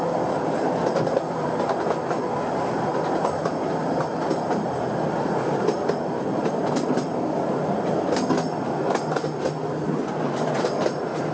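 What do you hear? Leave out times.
VerticAlp Emosson narrow-gauge train running along its track, heard from an open-sided passenger car: a steady rumble of wheels on rail with scattered clicks and clacks.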